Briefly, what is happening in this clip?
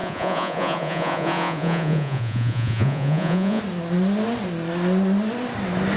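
Rally cars, among them turbocharged four-cylinder Mitsubishi Lancer Evolutions, taking a bend one after another. Each engine revs up and down in repeated sweeps through gear changes as the car brakes, turns and accelerates away.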